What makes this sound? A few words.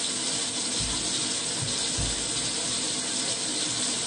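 hiss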